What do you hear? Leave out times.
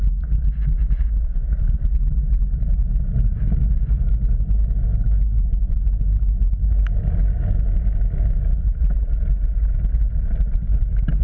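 Mountain bike rolling fast over a dirt trail, heard from a GoPro on the bike: a steady low rumble of tyres and wind across the microphone, with a few sharp clicks and rattles from the bike.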